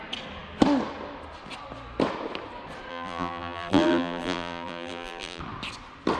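Tennis rally on an indoor hard court: rackets striking the ball with sharp pops, the loudest about a second in and near four seconds from the near player's shots, softer ones from the far player's returns and ball bounces, echoing in the hall. A short grunt follows each of the two loudest hits.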